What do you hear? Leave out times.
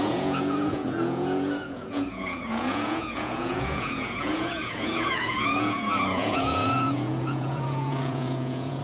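Car doing donuts.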